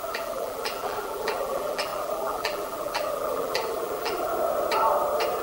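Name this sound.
ticking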